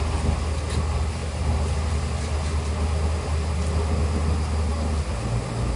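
A machine running with a steady low hum, which shifts to a slightly higher pitch about four and a half seconds in.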